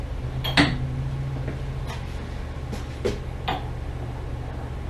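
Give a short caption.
Scattered sharp metal clicks and clinks of tooling being handled at a metal lathe's headstock during collet and draw-bar setup.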